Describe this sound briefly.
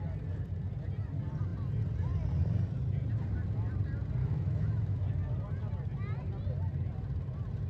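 Demolition derby cars' engines running together with a deep, steady rumble.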